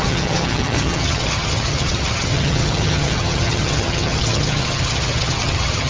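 Heavy rain falling steadily, with a low rumble of thunder that swells about two and a half seconds in and slowly fades.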